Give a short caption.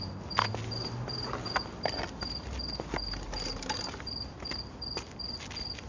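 Crickets chirping in a steady, regular high pulse over a low background rumble, with scattered clicks and a few brief louder rustling noises.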